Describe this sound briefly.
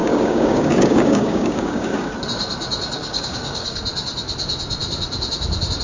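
Roundhouse live steam garden-railway locomotive and its coaches running past.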